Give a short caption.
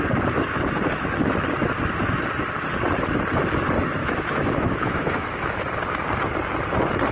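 Wind buffeting the microphone of a bicycle in motion, a steady rough rushing with irregular gusty spikes, over the low rumble of bicycle tyres rolling on asphalt.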